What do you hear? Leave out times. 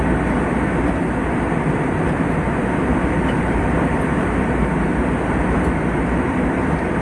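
Steady airliner cabin noise at cruise: the even rush of airflow and jet engines heard from inside the cabin, with no change throughout.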